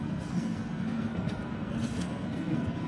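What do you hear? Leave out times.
Freight train rolling past at close range, its wheels clattering over rail joints in a dense run of knocks.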